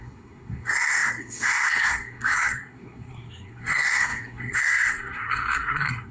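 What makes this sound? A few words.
crow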